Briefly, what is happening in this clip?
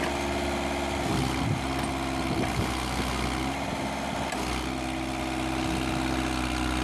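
Perkins four-cylinder diesel engine of a New Holland LB620 backhoe running steadily while the backhoe boom and bucket are worked. Its note dips and recovers several times as the hydraulics take load.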